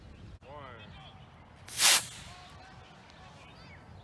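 Micro Green Machine model rocket's small motor igniting and burning out in a single loud whoosh lasting under half a second, about two seconds in. Birds chirp in the background before and after.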